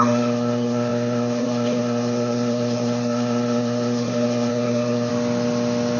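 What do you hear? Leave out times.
Steady electrical hum made of several constant tones, picked up by the recording chain.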